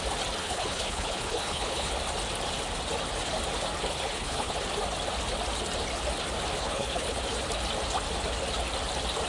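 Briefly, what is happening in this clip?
A small stream running steadily, water trickling and pouring, with a steady low rumble underneath.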